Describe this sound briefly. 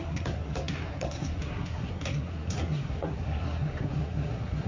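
Chinese cleaver chopping and tapping roast goose on a thick wooden chopping block: irregular sharp knocks, some spaced out, some in quick runs. A steady low machine hum runs underneath.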